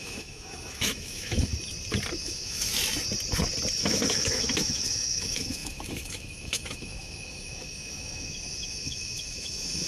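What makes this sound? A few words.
insects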